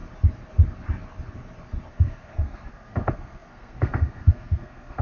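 Soft, irregular low thumps with a few sharper clicks among them, over a faint steady hum.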